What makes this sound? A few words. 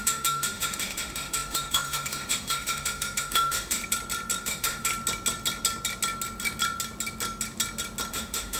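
whisk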